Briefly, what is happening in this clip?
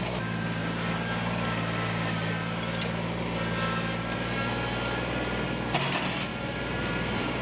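Kubota BX2370 compact tractor's three-cylinder diesel engine running steadily as the tractor drives and works its front loader over gravel fill, with a thin whine rising and falling above the engine.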